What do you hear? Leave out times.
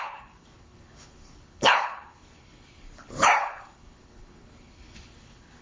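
A bulldog puppy barking.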